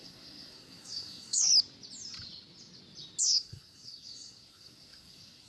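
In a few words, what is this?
white-eye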